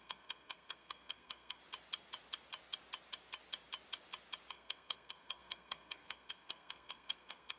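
Clock ticking evenly and quickly, about five ticks a second.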